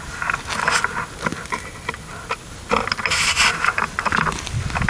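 Irregular rustling and crunching of brush and dry leaves from movement through a thicket, with scattered light clicks. A sharper knock or snap comes about three seconds in.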